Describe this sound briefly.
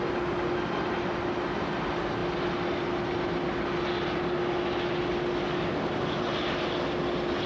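Jet engines of a Boeing 747-400 freighter on final approach: a steady rushing engine noise that grows slightly louder as the aircraft nears, with a steady hum throughout.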